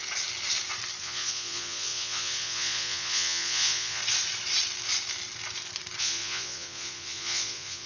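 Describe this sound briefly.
Wet wheat roti dough sizzling on a hot iron tawa while it is pressed and spread flat by hand with wet fingers, with many small dabs and pats over the hiss.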